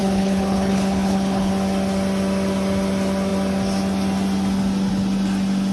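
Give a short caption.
Steady mechanical hum of a running machine, one even pitch that does not change.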